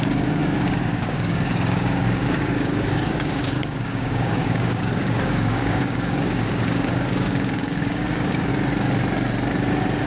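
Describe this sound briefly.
Small garden tractor engine running steadily at a constant speed.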